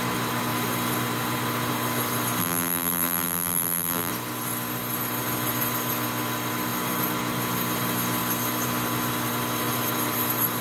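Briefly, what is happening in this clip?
Metal lathe running steadily while a cutting tool works a thin metal part.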